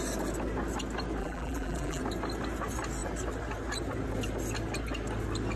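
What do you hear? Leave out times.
Diesel engine of earthmoving machinery running steadily under work, with frequent small clanks and rattles.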